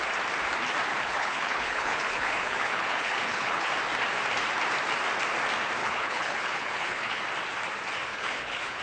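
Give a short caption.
Concert audience applauding steadily.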